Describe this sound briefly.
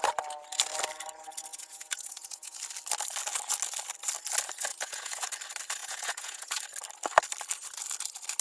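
Cardboard box and paper being handled: irregular scraping, rustling and short clicks and taps as the box is worked on and moved.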